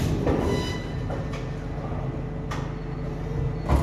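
Paper-finishing line running, a booklet maker feeding a Horizon HT-30 three-knife trimmer. A steady machine hum is broken by a sharp mechanical clack about once a second as each booklet cycles through.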